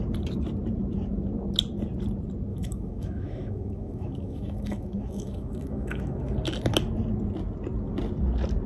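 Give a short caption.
Close-up sounds of a person eating lettuce wraps: crisp, crunching bites of fresh lettuce and chewing.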